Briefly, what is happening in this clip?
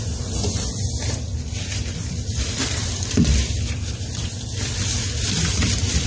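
Rubber-gloved hands squeezing and kneading sponges soaked with a thick foamy cleaning-powder paste in a stainless steel sink: steady wet squishing.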